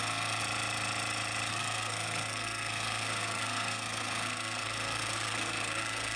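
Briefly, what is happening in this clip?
Bowman M140 model steam engine running fast on live steam, a rapid mechanical beat that holds steady and even.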